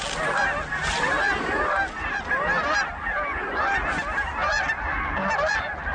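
A flock of geese honking: many short calls overlapping continuously as the birds come in toward the decoys.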